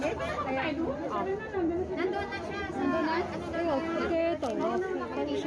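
Chatter of several people talking at once, their voices overlapping with no single clear speaker.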